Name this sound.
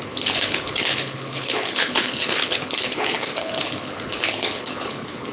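foil wrapper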